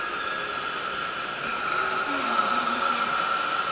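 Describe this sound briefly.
Train station platform ambience: a steady high whine underneath, with people's voices and passing passengers at times.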